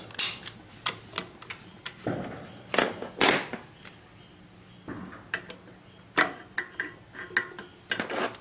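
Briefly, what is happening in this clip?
Irregular metallic clicks and clinks of hand tools and bolts as the engine side-cover bolts are fitted back in.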